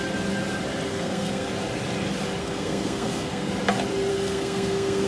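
Spiced mutton pieces being stirred in a non-stick frying pan, with a low sizzle and light scraping of the spoon, and one sharp clack against the pan about four seconds in. A steady hum runs underneath.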